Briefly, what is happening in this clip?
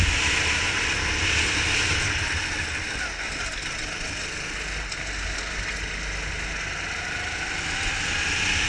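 Go-kart engine heard from onboard, its pitch rising and falling as the kart accelerates out of and slows into corners, over a steady low rumble of wind on the microphone.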